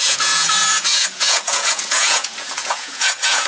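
Power screwdriver run in short, irregular bursts, driving stainless steel screws into a steel door frame.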